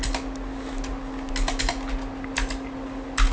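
Computer keyboard keys clicking as a transaction code is typed: irregular keystrokes in small clusters, over a faint steady hum.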